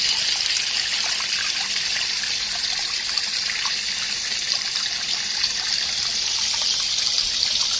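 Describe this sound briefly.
Water from an Aquascape pond spillway pouring in a sheet into a garden pond.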